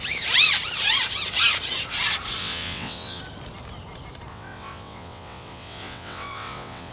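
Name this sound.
bird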